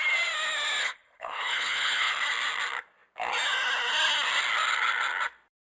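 An animal squealing three times in a row, each squeal one to two seconds long and shrill, with short breaks between.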